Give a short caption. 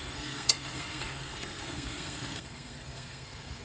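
Food sizzling in a pot.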